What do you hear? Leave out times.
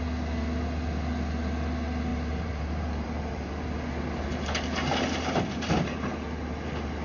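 Diesel engines of earthmoving machinery running steadily with a strong low hum, with scattered knocks and scrapes of soil being dug and loaded.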